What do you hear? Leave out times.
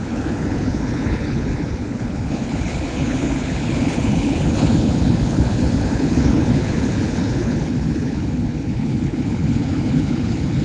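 Ocean surf breaking and washing up the beach, a steady rush that swells and eases, with wind buffeting the microphone.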